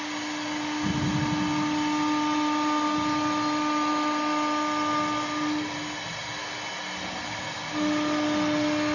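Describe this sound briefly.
CNC wood lathe turning a wooden leg: its 3.5 kW air-cooled spindle runs with a steady whine over a constant hiss of the cutter working through the spinning wood.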